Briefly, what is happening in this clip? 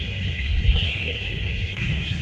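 Dawn chorus of many birds calling and chirping over each other, with a steady low rumble underneath.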